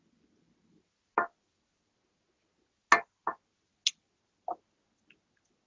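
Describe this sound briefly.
Silicone spatula scraping and knocking against a stand mixer's wire whisk attachment and stainless steel bowl, with the mixer off.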